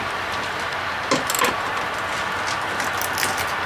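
Hand tools working on a car's brake master cylinder fittings: two sharp metallic clicks a little over a second in, then a few lighter ticks near the end.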